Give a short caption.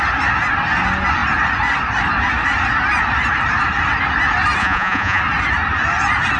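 A huge flock of snow geese calling in flight, a dense, steady chorus of overlapping honks.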